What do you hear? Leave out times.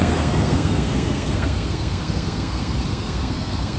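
Steady rushing of a fast-flowing creek pouring over a small waterfall, with wind on the microphone.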